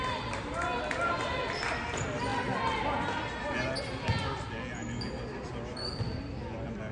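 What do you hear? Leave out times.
A basketball bouncing on a hardwood gym floor during play, over spectators talking and shouting in a large hall.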